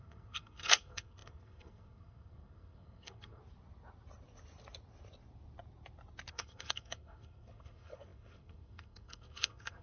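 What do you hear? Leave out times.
Shotgun shots during a dove hunt.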